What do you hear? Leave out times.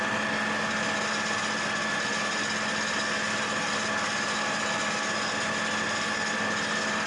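John Deere 8100 tractor's six-cylinder diesel pulling a John Deere 946 MoCo discbine mower-conditioner as it cuts hay.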